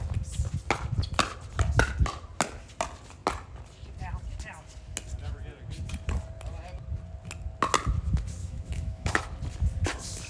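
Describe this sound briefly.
Pickleball rally: a quick run of sharp pops from paddles striking a plastic pickleball, back and forth between the players, over a low rumble.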